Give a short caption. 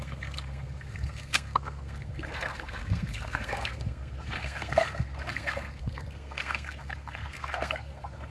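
Shallow muddy water splashing and sloshing as children wade through it and grope in it by hand, in irregular small splashes.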